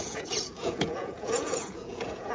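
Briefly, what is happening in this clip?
Scale RC crawler truck scraping and rubbing its way over rock, with irregular scrapes and knocks.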